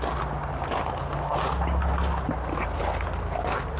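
Footsteps walking on gravel, light and irregular, over a steady low rumble.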